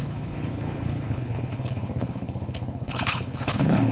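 An engine idling steadily in the background, with a low, even, pulsing hum. Near the end comes a brief rustle of handling noise and a louder bump as the rider takes hold of the dirt bike's handlebar.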